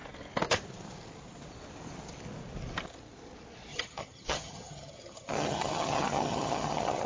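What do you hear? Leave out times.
Skateboards on concrete: wheels rolling, with about a dozen sharp clacks of decks popping, landing and slapping down.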